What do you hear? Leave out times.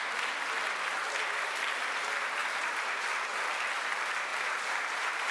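Sustained applause from a large audience in a dense, even clatter of clapping that holds at a steady level.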